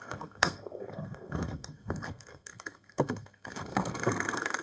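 Clear plastic blister packaging crackling and clicking as it is pulled and bent away from its cardboard backing, with a sharp snap about half a second in and a longer run of crinkling near the end.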